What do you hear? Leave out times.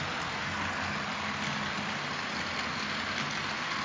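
Model trains running on a layout: a steady whirr of the small locomotive motors with the rumble of the wheels over the track.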